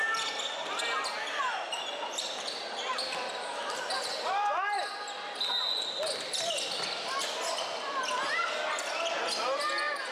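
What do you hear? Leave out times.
Basketball game sounds in a large, echoing gym: a ball dribbling on the hardwood floor amid shouting and chatter from players and people along the sidelines.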